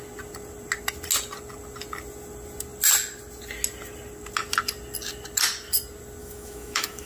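Scattered sharp metal clicks and clinks from hand tools worked around an engine's timing chain, the loudest near the end as side cutters snip the zip tie that held the chain in place.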